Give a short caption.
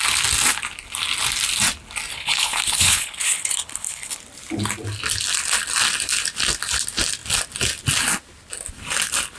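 Plastic toilet-brush bristles scratched and brushed right at a microphone, giving a dense, crisp scratchy crackle made of many quick strokes, with a couple of brief pauses.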